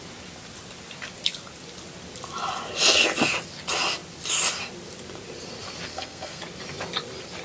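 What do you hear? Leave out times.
Metal knife and fork clicking and scraping on a plate while cutting food, mixed with close-up chewing and eating sounds.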